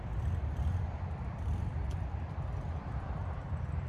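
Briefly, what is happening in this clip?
A steady low rumble throughout, with indistinct voices in the background.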